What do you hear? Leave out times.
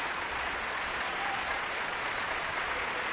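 Concert-hall audience applauding steadily after a violin concerto.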